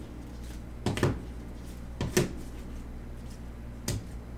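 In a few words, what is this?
card top-loader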